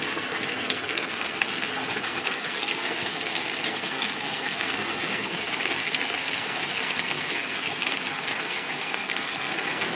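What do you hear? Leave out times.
Chunks of pork simmering in a brown braising sauce in a pan: a steady bubbling and sizzling.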